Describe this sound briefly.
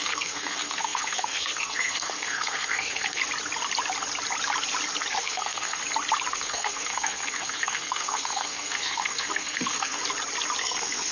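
Natural outdoor ambience: continuous trickling like running water, over a steady high-pitched hiss or drone.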